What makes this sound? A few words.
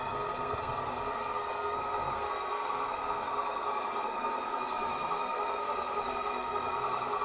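drone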